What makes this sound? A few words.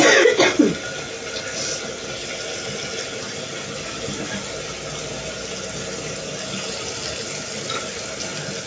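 cookware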